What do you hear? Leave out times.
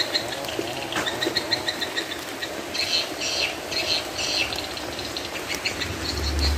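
Trains of rapid, high-pitched chirping calls from small animals, repeating on and off over the steady hiss of rain falling on a pond.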